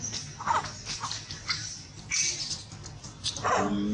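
Macaque calls: a few short squeaks and a loud, sharp chirp about two seconds in, then a whimpering cry that rises and falls near the end.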